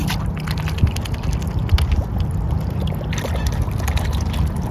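Mute swans feeding in shallow water: small splashes and trickling as they dip their bills in and lift them out, over a steady low rumble.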